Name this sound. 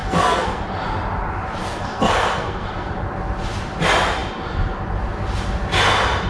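breathing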